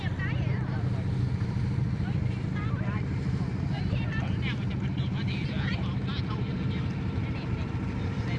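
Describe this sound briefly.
A small tour boat's engine running steadily under way, a loud even low hum, with people's voices faintly over it at times.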